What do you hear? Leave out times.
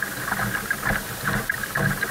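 Water lapping and splashing in small, irregular bursts against the hull of a folding kayak being towed through calm river water.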